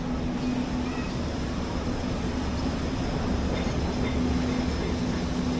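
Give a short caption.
Steady mechanical rumble with a constant low hum.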